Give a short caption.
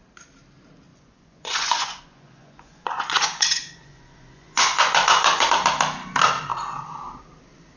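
Small plastic toys, dollhouse furniture and a toy makeup palette, handled, opened and set down: scattered clusters of clicks, taps and rattles with quiet gaps between.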